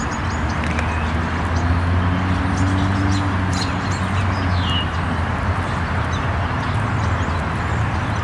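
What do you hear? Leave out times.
Outdoor ambience of wild birds giving short, scattered high chirps over a low, steady mechanical hum and a constant background hiss.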